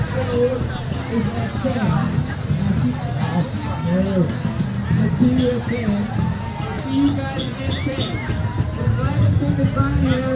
Zoom H2 recorder with SP-TFB-2 binaural microphones.
The Hague, Netherlands, 7 July 2011